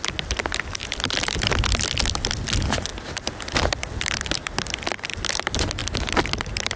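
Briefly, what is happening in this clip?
A Boeing 747's jet engines rumbling with a rough crackle as the jet arrives, the rumble swelling and easing several times.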